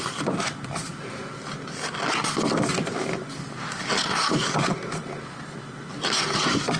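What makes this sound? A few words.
book pages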